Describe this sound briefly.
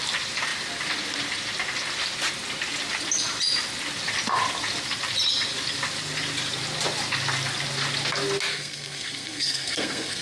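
Leafy greens sizzling steadily in hot oil in a steel wok. A few sharp knocks and short high squeaks sound over the sizzle.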